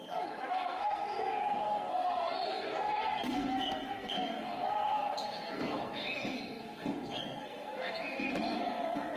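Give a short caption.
Indistinct chatter and calls of many players echoing in a large gymnasium, with scattered thuds of dodgeballs bouncing on the hardwood floor.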